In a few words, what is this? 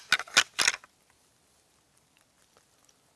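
rattling antlers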